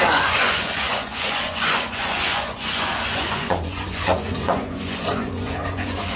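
Plastering trowel scraping and smoothing wet cement plaster on a wall in repeated strokes, with a couple of sharp knocks partway through.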